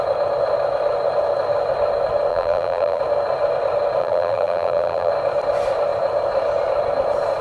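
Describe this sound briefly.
Steady whine of RC construction models' small electric motors and gearboxes, with a few faint scrapes and clicks.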